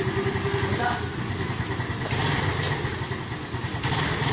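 Small motorcycle engine idling with a steady low, fast putter.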